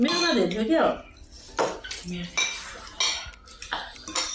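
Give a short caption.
Metal forks and spoons clinking and scraping against ceramic bowls and plates while eating, a long run of separate clinks, many with a short ringing tone.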